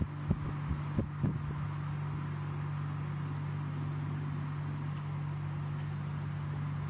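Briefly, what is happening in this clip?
Tabby cat purring close to the microphone, a steady low continuous drone.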